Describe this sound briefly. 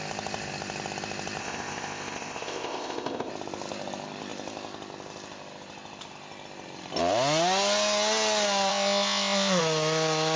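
Two-stroke chainsaw cutting into the trunk of a white pine.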